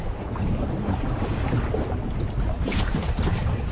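Wind buffeting the microphone aboard a boat, a steady low rumble, with several sharp clicks and knocks, a cluster about two and a half seconds in and more near the end.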